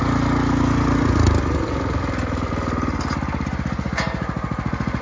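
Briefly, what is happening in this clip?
WEIMA WM500 walking tractor's engine running under load while ploughing clay soil. Its note shifts a few times as the load changes, with a few sharp knocks along the way.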